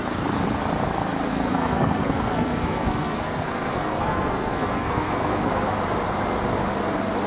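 HM Coastguard AgustaWestland AW189 helicopter flying overhead: steady rotor and turbine noise with a fast, low beat from the main rotor blades.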